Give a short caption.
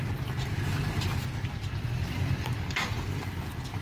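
Toyota Tacoma pickup's engine running at low revs as the truck crawls over rock ledges, with tyres crunching and grinding on the rock.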